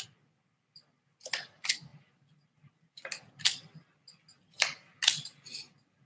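Tarot cards being shuffled and drawn by hand: clusters of crisp snaps and flicks about every one and a half seconds, with quiet between.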